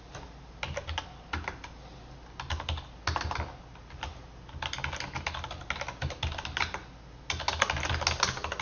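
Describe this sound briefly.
Typing on a computer keyboard: quick runs of keystrokes, faint.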